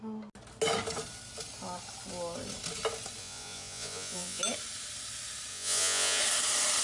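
Sliced onions hit a hot stainless steel saucepan and sizzle, with a few clinks. About five and a half seconds in, a soy-sauce sauce poured into the pan sets off a much louder, steady sizzle.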